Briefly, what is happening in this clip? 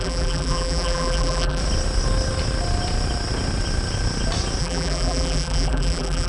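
Steady, high-pitched chorus of insects such as crickets, unbroken throughout, with a low rumble underneath.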